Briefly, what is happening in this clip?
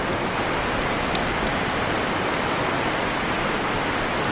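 Steady rushing of river rapids, with a few sharp clicks as shock-corded tent pole sections snap together.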